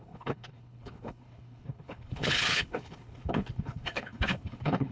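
Light knocks and clatter of hand tools and a plywood sled base being handled on a table saw, with a brief hiss about two and a half seconds in and a run of knocks near the end.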